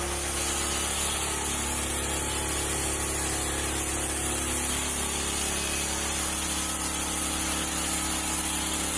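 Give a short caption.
Small gasoline engine on a homemade portable band sawmill running steadily.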